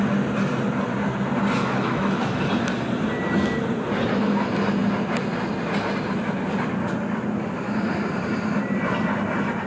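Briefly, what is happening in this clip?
Loud, steady street noise with a traffic rumble.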